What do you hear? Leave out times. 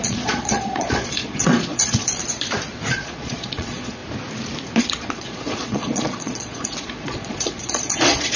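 A person eating rice by hand, heard close up: chewing and lip-smacking clicks, with fingers mixing rice on a steel plate.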